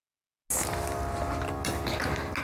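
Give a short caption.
Kitchen counter clatter: an irregular string of sharp clicks and light knocks of utensils and containers being handled, over a steady hum.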